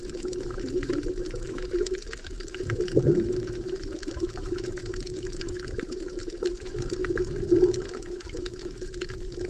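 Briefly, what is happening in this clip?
Underwater sound picked up by a camera held beneath the surface over a coral reef.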